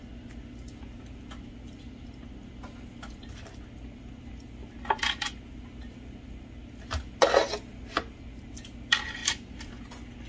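Marinated turkey legs being lifted out of a stainless steel pot and laid in a disposable aluminum foil pan: short crinkly taps and knocks in three brief clusters, about four and a half, seven and a half and nine seconds in.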